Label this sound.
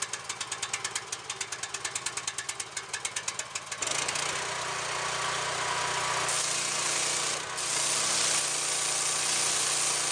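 pressure washer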